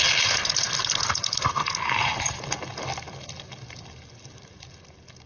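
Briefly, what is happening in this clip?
Half a grapefruit squeezed in a hand: a wet, crackling squelch of the pulp cells bursting and juice running out.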